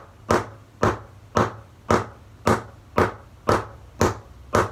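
A wooden stick striking a flat sheet of cardboard at a steady pace, about two hits a second, each a short sharp hit that dies away quickly.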